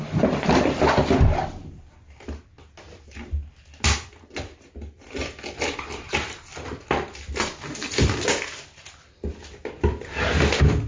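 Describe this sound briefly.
Clear plastic wrap on a new toilet seat crinkling and its cardboard box rustling as it is handled, with scattered sharp knocks.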